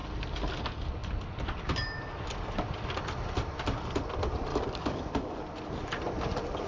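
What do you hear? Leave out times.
Oyster shells clattering and knocking against each other and the culling board as dredged oysters are culled by hand, over a steady low rumble of the boat's engine and wind on the microphone.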